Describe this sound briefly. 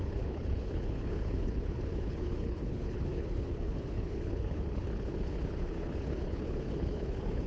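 Go-kart engine running continuously at racing speed, heard close up from on board the kart, its pitch drifting up and down with the throttle through the corners.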